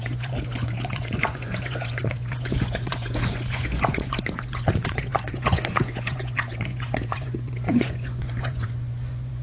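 A French bulldog lapping water from a stainless steel bowl: quick, wet, irregular laps that stop near the end, over a steady low hum.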